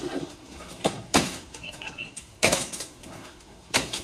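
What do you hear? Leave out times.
Milking clusters knocking against the parlour's stainless-steel rail and holders as they are handled, about seven sharp clanks spaced unevenly.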